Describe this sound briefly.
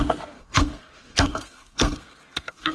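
Wood being struck in a steady rhythm.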